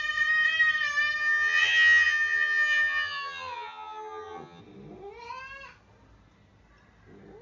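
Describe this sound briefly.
Cat yowling.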